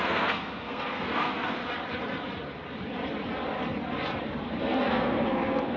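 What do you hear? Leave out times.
CF-18 Hornet fighter's twin jet engines running through a slow inverted pass with the landing gear down.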